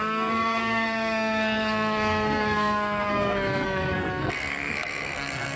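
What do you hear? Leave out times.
Radio-controlled flying lawnmower model's engine and propeller droning overhead.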